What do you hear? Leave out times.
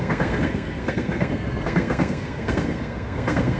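Freight trains passing close by, wheels running and clattering over the rail joints with some high wheel squeal.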